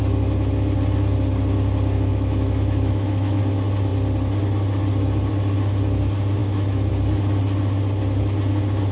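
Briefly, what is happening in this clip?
Fuel dispenser's pump running with a steady hum while diesel is pumped into a car's tank.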